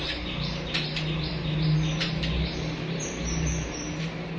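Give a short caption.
Oyster mushroom clusters being twisted by hand off hanging polythene-wrapped straw bags.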